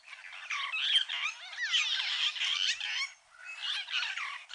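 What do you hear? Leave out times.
A dense chorus of animal calls.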